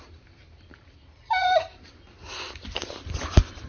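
A dog gives one short whine that falls in pitch about one and a half seconds in, then scuffling and rustling noises follow, with a sharp knock near the end.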